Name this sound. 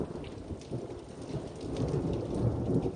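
thunder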